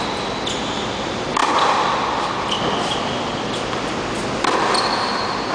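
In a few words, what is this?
tennis racket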